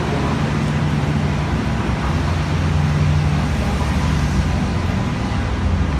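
Steady low mechanical drone, a constant hum of motors over a background rush like city traffic, with no change in pitch or level.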